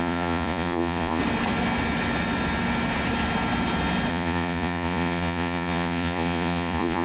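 Battery-powered toy bubble machine's fan motor running with a steady hum and hiss, with a few light knocks about a second in and twice near the end.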